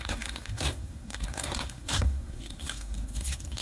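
Hands pressing and poking into a large, glossy clear slime mixed with makeup and glitter: a run of sticky crackles and small pops, the two loudest about one and two seconds in.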